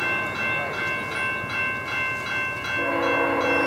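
Level-crossing warning bell ringing rapidly, about four strokes a second, as the crossing signals activate for an approaching train. About three seconds in, the approaching VIA passenger train's horn sounds, a held chord that becomes the loudest sound.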